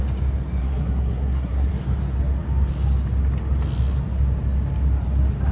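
Wind buffeting the microphone as a steady, pulsing low rumble, with a few faint, short bird chirps scattered through it.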